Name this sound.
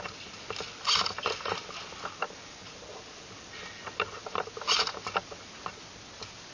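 clicks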